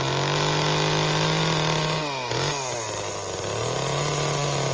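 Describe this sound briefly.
Chainsaw running at high speed while carving wood.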